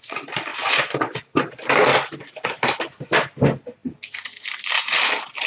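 Hockey card pack wrappers and a cardboard box crinkling and rustling as the packs are lifted out of the box and handled, in a run of quick rustles with a rougher crinkling stretch about three and a half seconds in.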